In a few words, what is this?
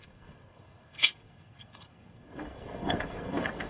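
table saw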